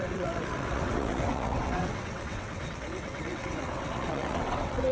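People talking over a steady low rumble, with a louder voice just before the end.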